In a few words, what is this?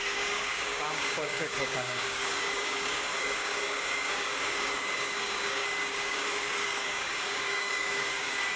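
wall sander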